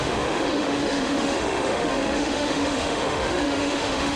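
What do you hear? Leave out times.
CSX freight train of green trash-container flatcars rolling past close by: a steady rolling noise of steel wheels on the rails, with no break.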